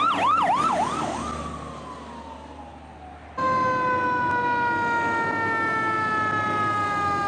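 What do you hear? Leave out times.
Fire truck sirens wailing, the pitch sweeping up and sliding slowly down over and over, in several short clips joined by abrupt cuts.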